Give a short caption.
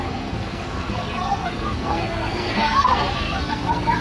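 Parade vehicles rolling slowly past with a steady low engine rumble, under scattered voices of onlookers.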